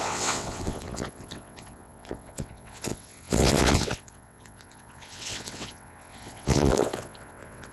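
Cardboard box of cylinder head bolts handled and its lid flap lifted, crunching and crinkling; two louder bursts of rustling, one about halfway through and one near the end.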